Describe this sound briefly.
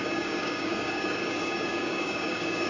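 Kenwood stand mixer's motor running steadily with a constant whine, driving its pasta-cutter attachment as sheets of dough are cut into noodles.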